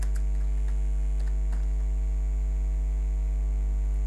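Steady electrical mains hum picked up by the recording, with a few faint keyboard clicks in the first couple of seconds.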